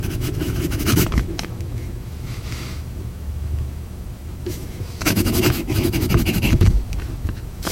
Sound effects > Objects / House appliances
Sounds of writing several words with a pencil on an old notebook with thin paper sheets, with some paper sounds. Recorded with Zoom H2.